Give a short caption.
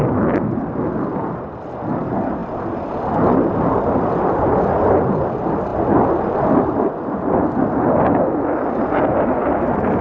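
Jet noise from an F-35A Lightning II's single F135 turbofan as the fighter flies past. A swishing, phasing sweep runs through the noise during the first pass.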